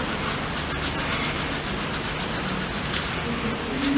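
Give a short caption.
A black colouring pencil rubbing and scratching steadily on paper while stripes are shaded in, faint.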